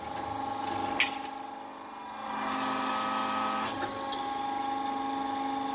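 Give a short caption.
RUF briquetting press for metal chips running, its hydraulic power unit giving a steady hum.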